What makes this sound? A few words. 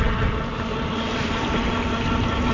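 electric motor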